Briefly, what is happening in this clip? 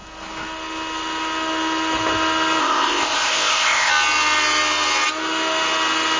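Electric benchtop jointer running.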